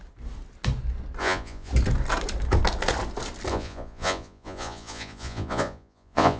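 Cardboard trading-card box being torn open and foil card packs handled: irregular tearing and crinkling, starting about half a second in, with a short pause near the end.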